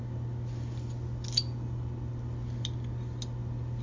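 Handheld stainless-steel cherry pitter squeezed, its plunger punching the pits out of cherries: a few small metallic clicks, the loudest about one and a half seconds in.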